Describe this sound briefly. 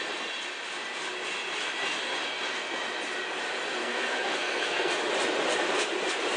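Freight cars of a long mixed manifest train rolling past close by.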